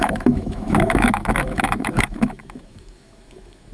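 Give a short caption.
Underwater water noise from a spearfishing shot and catch.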